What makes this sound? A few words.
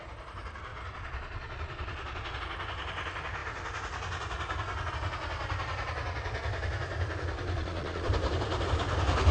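steam train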